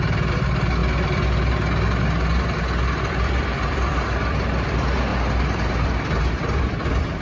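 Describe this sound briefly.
Tractor diesel engine running as the tractor drives off.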